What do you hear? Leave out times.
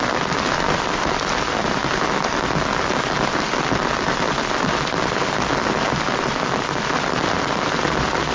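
Heavy rain falling steadily, a dense patter of drops.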